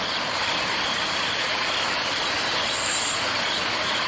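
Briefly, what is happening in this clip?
Outdoor insect chorus: a steady high trilling hiss.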